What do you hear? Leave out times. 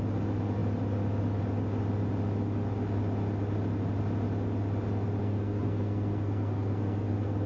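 Kitfox light airplane's engine and propeller droning steadily in flight, heard from the cockpit.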